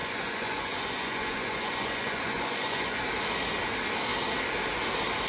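Electric heat gun running steadily, blowing hot air onto a thin pure nickel strip, with one small click near the end.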